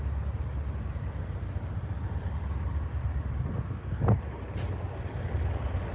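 Steady low rumble of a diesel semi truck idling, with a short hiss of air about four and a half seconds in.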